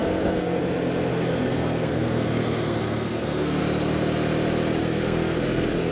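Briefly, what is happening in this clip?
Motorcycle engine under way, its revs climbing and falling several times as the rider opens and closes the throttle through the bends.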